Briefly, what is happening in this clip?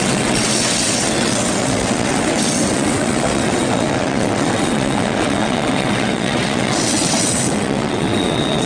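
Double-stack intermodal freight cars rolling past at steady speed.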